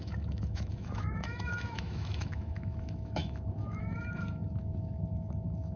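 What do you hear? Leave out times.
Kittens meowing.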